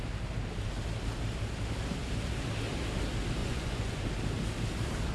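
Steady rush of wind and water with a low rumble underneath, heard alongside a moving ship.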